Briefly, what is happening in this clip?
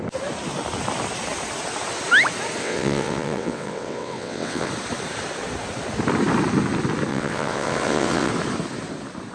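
Small waves breaking and washing up a sandy beach, with wind buffeting the microphone.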